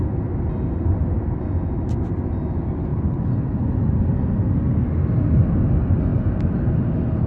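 Road and engine noise inside the cabin of a car moving at highway speed: a steady low rumble.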